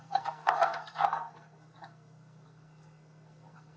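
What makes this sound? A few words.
metal clamp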